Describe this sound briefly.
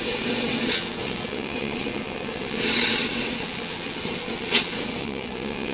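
Wood lathe motor humming steadily while a spindle gouge makes several slicing cuts on a spinning wooden mallet head.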